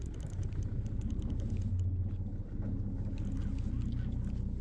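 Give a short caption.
Boat engine idling steadily, with a run of small clicks as a large conventional saltwater reel is cranked.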